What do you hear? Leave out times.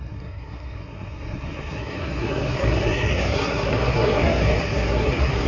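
Metro-North M8 electric commuter train approaching and passing close by at speed.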